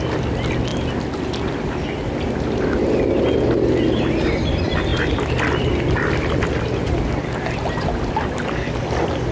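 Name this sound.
duck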